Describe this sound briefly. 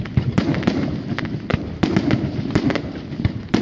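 Fireworks display.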